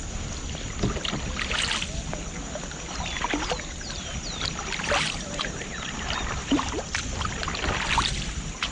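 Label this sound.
kayak paddle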